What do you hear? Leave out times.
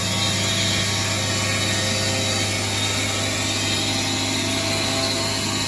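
Mighty Mite portable circular sawmill running steadily under load as its circular blade saws lengthwise through a log. The engine hum stays at one even pitch, mixed with the hiss of the blade cutting wood.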